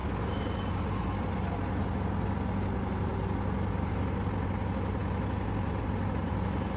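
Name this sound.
backhoe engine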